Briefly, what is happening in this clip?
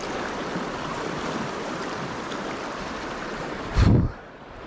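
Shallow river riffle running over rocks: a steady rush of flowing water.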